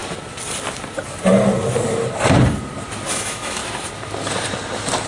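The aluminum lid of a Generac standby generator's enclosure is lowered and shut: a brief handling sound, then a single sharp clunk about two and a half seconds in. The generator engine is not running.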